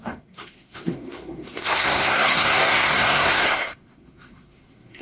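Cleaning the small metal wheels of a model locomotive: a few light handling clicks, then a steady hiss lasting about two seconds from about two seconds in.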